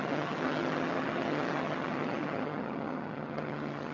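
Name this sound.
kart engine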